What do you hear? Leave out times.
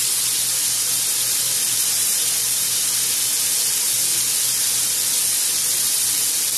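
Raw ground-beef hamburger steak patties sizzling steadily on a hot griddle, a continuous even hiss, with a faint steady low hum underneath.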